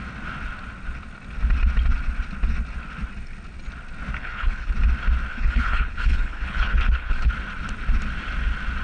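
Wind buffeting a GoPro microphone while riding downhill on a rocky dirt trail: a gusting low rumble that swells and fades, with scattered knocks and rattles from the bumps.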